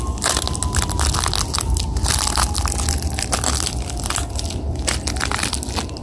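Footsteps crunching along a fallen pine log and the dry pine needles and dead twigs beside it, irregular steps with many sharp crackles.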